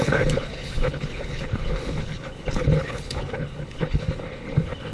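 Footsteps swishing and crunching through tall dry grass: irregular steps, about one a second, with the grass brushing against legs and gun between them.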